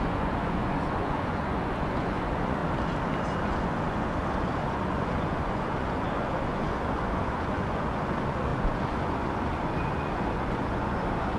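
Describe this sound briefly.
City street traffic noise, steady throughout.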